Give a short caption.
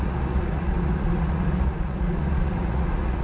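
Boeing 717's rear-mounted Rolls-Royce BR715 turbofan engines running at taxi power, heard inside the cabin close to the engines.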